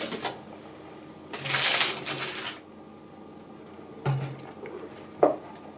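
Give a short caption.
Crumpled aluminium foil in a baking pan crinkling in about four short bursts as snail shells are pressed into it.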